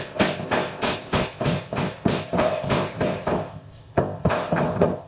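Hammer driving nails into a 3/4-inch plywood shelf unit: quick, even blows about four a second, a short pause about four seconds in, then a few more blows.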